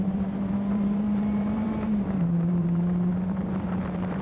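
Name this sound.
race car engine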